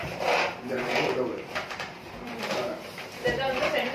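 Latex balloons being blown up by mouth: puffs of breath forced into the balloons and squeaky rubber, the loudest puff about half a second in.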